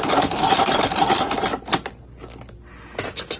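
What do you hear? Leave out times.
Hand-cranked walking foot cobbler sewing machine stitching waxed leather: rapid clicking and clattering of its mechanism as the flywheel is turned.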